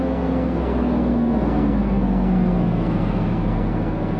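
Truck engine running steadily as it hauls a large log, its pitch rising gradually over the first couple of seconds.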